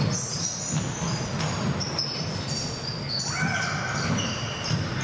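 Basketballs bouncing on a hardwood gym floor in quick irregular thumps, with short high sneaker squeaks, echoing in a large gymnasium.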